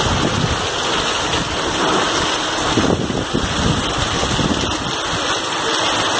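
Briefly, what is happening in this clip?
Steady rushing noise of hurricane wind and heavy rain, with uneven low gusting underneath.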